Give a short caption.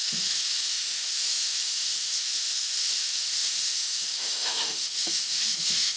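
Yakisoba noodles with chicken, leek and shishito peppers sizzling in a hot nonstick pan while being tossed with chopsticks, with the chopsticks now and then clattering against the pan.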